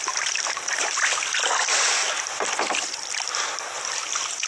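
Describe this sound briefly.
Tandem kayak paddling on calm water: double-bladed paddles dip and splash at irregular strokes, over a steady high hiss.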